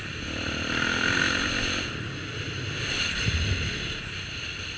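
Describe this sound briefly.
Dirt bike engine revving up and down as it is ridden around a motocross track, heard close up from the bike itself.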